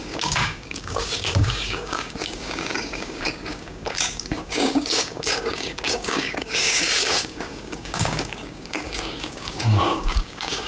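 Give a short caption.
Close-miked eating of grilled chicken skewers: meat bitten off the skewer and chewed, with many short mouth clicks and smacks.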